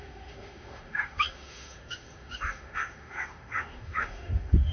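American Pit Bull Terrier giving a run of short, high-pitched yips and whines, about two a second, while held on a lead facing the bite-suit decoy. A loud low rumble comes in near the end.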